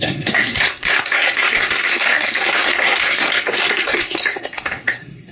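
An audience applauding for about five seconds, then dying away.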